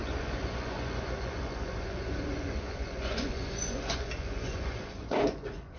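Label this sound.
coconut shell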